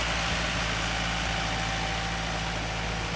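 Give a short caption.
Yanmar EF725T 72 hp tractor's diesel engine running steadily while working a field.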